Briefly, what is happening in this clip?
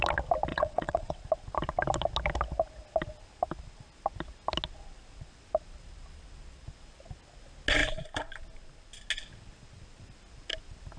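Bluetec Raptor 115 speargun being handled and fired underwater, heard through the camera underwater. Sharp knocks and clacks of the shots and the spear striking come several times.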